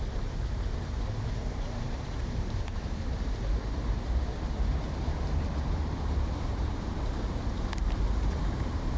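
Steady outdoor background noise, a hiss with a fluctuating low rumble, and a couple of sharp clicks about eight seconds in.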